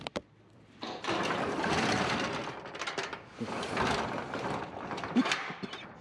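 Steel roll-up garage door being pulled down shut, its ribbed metal curtain rattling in the tracks for several seconds, with a few sharp knocks near the end as it closes.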